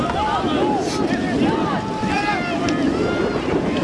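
Several high-pitched youth voices shouting short, overlapping calls across open water, over steady wind noise buffeting the microphone.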